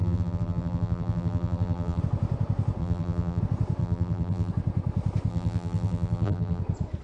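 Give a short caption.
Motorcycle engine running with a steady, rapid pulsing beat.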